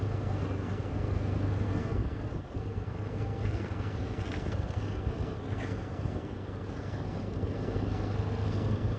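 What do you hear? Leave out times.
Ski-Doo snowmobile engine running steadily at cruising speed on a snow trail, with an even hum that changes little in pitch.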